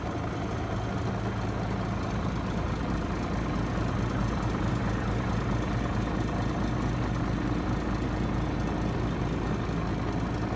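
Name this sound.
truck engine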